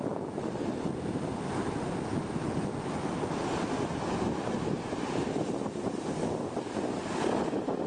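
Sea surf breaking and washing up a sandy beach, a continuous rush that swells louder now and then as waves come in, with wind blowing on the microphone.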